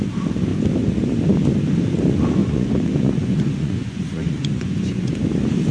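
Wind buffeting a camera microphone: a steady low rumble that comes up at the start and holds.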